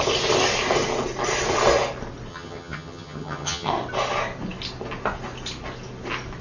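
A person slurping spicy instant ramyeon noodles, one loud hissing slurp lasting about two seconds. About three and a half seconds in comes a shorter slurp of broth from a spoon, followed by soft chewing clicks.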